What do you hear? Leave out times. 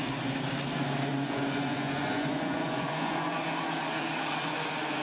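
A pack of Raket-class racing karts running at race speed, their small two-stroke engines droning together in several overlapping notes that rise and fall slightly as the karts accelerate and lift through the corners.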